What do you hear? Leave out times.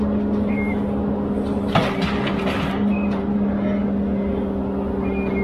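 Ponsse Elephant forwarder's diesel engine running steadily under crane work.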